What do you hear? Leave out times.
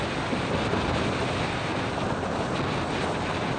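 Steady wind rushing over the microphone of a vehicle travelling along a road, with road noise underneath.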